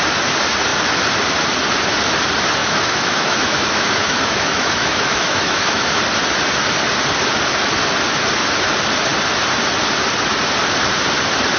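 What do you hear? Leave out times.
Waterfall cascading down a steep rock face, a steady unbroken rush of white water that holds the same level throughout.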